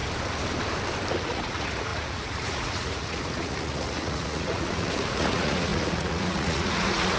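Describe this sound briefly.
Wind gusting on the microphone over the wash of sea water, with a steady low boat-engine drone underneath.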